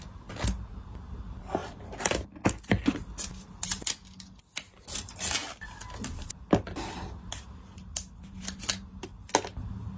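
Unboxing handling sounds of a MacBook Air: the protective sheet peeled off the screen, the power adapter and its paper wrap handled, and the cardboard box and insert rustling, with many sharp taps and clicks scattered throughout.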